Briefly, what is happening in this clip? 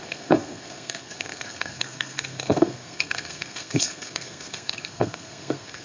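Irregular hard knocks and lighter ticks as a metal rod and gloved hand are handled on the spray-painting surface.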